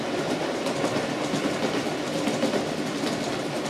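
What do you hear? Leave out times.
Gauge 1 model train, a diesel locomotive hauling coaches, running along the track with a steady rumble and many small wheel clicks.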